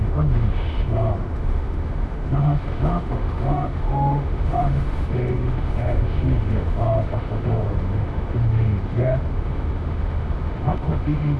neoscenes: Navaho radio on the road